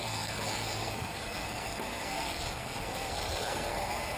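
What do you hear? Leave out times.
1/8-scale electric RC off-road buggies running on the track: a steady whir of motors and tyres with a faint high whine that comes and goes, and a few short knocks.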